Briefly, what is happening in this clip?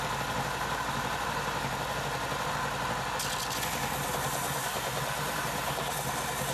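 Ryobi bench belt-and-disc sander running with a steady motor hum.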